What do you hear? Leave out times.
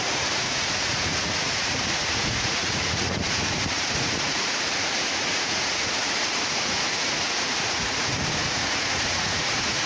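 Heavy rain pouring down in a storm, a steady dense hiss, with gusts of wind buffeting the microphone now and then.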